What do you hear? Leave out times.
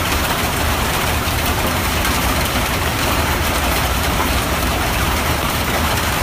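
A cat eating wet food from a small dish: faint scattered chewing and licking ticks over a steady, even hiss.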